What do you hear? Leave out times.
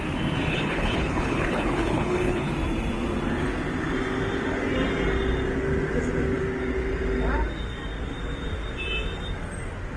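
Road traffic rumbling at a bus stop.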